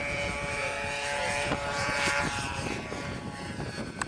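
Radio-controlled model airplane's engine running as the plane flies past, its pitch rising and falling as it passes.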